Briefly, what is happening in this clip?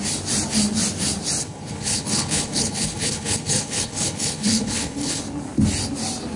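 Rolling pin rolling paratha dough back and forth on a stone counter: a steady, rhythmic rubbing.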